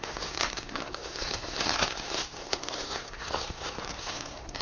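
White plastic poly mailer and its packing crinkling and rustling as the bag is opened and handled, in many short irregular crackles.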